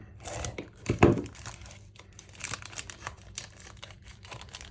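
Wrapper of a sealed trading card pack crinkling as it is handled and pulled at in an effort to tear it open: a run of small crackles and rustles, loudest about a second in.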